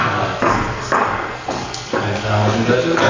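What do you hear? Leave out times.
A man's voice speaking in a short, evenly paced run of words.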